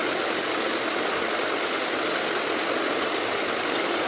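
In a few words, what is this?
background noise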